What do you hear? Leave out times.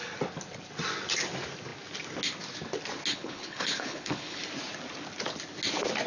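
A Weimaraner licking and chewing close up.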